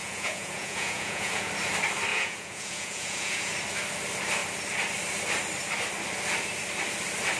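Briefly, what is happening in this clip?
Automatic oscillating bike wash machine running: a steady motor and pump hum.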